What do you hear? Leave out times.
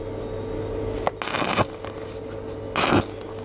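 Stick (arc) welding with a coated electrode.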